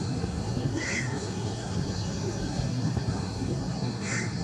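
A bird calls twice, short calls about half a second in and near the end, over a steady low rumble.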